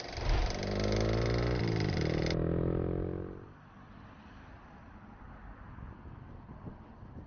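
A motor vehicle's engine running close by, rising in pitch about a second in, then holding steady before fading away at around three and a half seconds. A steady hum of distant road traffic follows.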